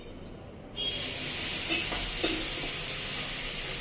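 Food sizzling steadily in a hot wok on a gas stove, starting abruptly about a second in, with a couple of light knocks of utensils.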